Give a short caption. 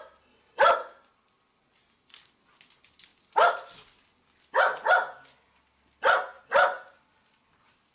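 A dog barking during rough play with other dogs.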